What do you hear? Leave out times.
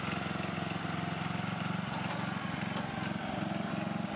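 The 12-horsepower Briggs & Stratton engine of a 1987 Simplicity SunRunner lawn tractor running steadily while the tractor drives across a lawn.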